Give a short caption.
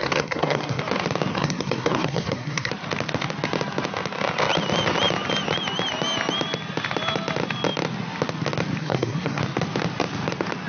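Fireworks finale barrage: aerial shells bursting in rapid, overlapping succession, a dense, continuous stream of bangs and crackles.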